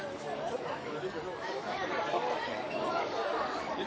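People chattering, several voices talking over one another.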